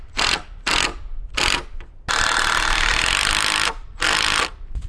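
Steel tape measure blade rattling out in three short pulls, then one longer run of about a second and a half, and one more short pull near the end.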